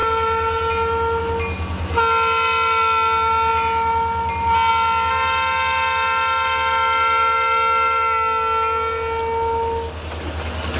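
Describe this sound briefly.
Freight locomotive horn blowing the crossing signal.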